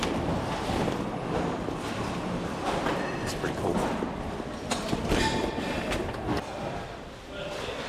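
Close handling noise from a large nylon duffel bag being rummaged and moved about, with scattered knocks and a sharp thump a little after five seconds in. A steady low rumble runs underneath.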